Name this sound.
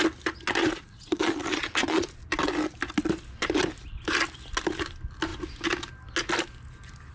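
trowel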